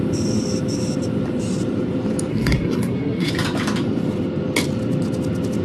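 Avalico electric nail drill running with a steady hum, with a few light clicks and taps over it, one sharper click about three-quarters of the way through.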